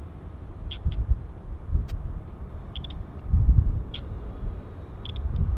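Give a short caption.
Wind buffeting the microphone in uneven gusts of low rumble, under the faint steady whine of the Boeing 757's jet engines on final approach, slowly dropping in pitch.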